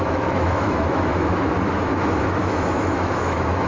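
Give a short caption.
Hong Kong MTR M-Train heard from inside the car, running between stations: a dense, steady rumble of wheels and running gear.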